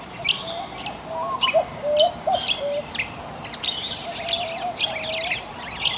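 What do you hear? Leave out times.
Dawn chorus of native Australian birds, many chirping and calling at once with quick high notes.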